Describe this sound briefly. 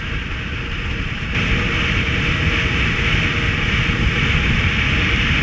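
Wind buffeting the microphone and the hiss of skis sliding over packed snow during a downhill run.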